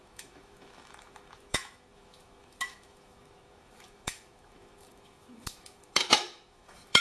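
Metal kitchen tongs clinking against the glazed ceramic crock of a slow cooker and snapping shut as raw chicken breasts are lowered into the soup: sharp single clinks a second or so apart, then a quick run of clatters near the end.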